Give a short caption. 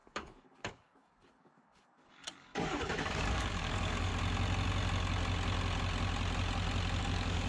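A few light clicks.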